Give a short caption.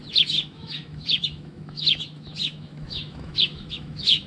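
House sparrows chirping.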